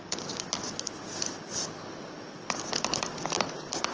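Stylus tapping and scraping on a tablet touchscreen while handwriting: a string of sharp clicks and short scratchy strokes, with a lull of about half a second a little past the middle, then a quicker run of clicks.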